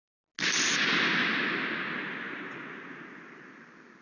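Recorded impulse response of York Minster cathedral: a single sharp bang like a gunshot about half a second in, then a long hissing reverberant tail that fades away steadily over several seconds. It is the impulse bouncing off the cathedral's walls, with a reverberation time of about eight seconds.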